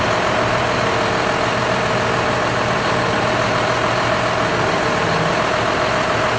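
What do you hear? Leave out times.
John Deere tractor's diesel engine idling steadily, with an even hum and no change in speed.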